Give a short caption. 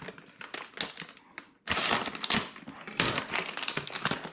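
Plastic bags of dry beans and rice being handled: crinkling and rustling in bursts, with short pauses between.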